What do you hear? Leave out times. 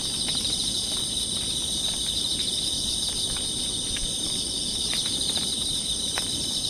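Chorus of singing insects, several kinds trilling steadily at different pitches at once. Faint scattered ticks of light rain fall among them.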